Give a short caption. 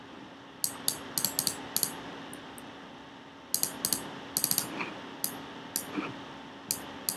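Computer keyboard keys and mouse buttons clicking in irregular clusters, with a faint steady hum underneath.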